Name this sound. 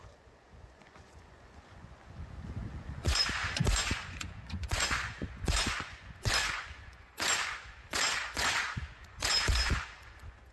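rifle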